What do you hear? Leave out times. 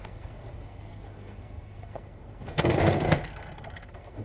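Brush truck engine idling low and steady, easing off slightly.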